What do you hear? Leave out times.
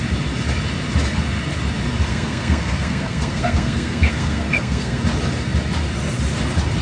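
Freight train rolling through a station: a steady rumble of wagons, with wheels clattering over rail joints and squealing now and then.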